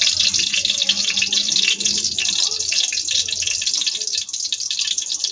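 Cumin seeds frying in hot oil in a karahi: a steady, fine crackling sizzle as the seeds begin to cook.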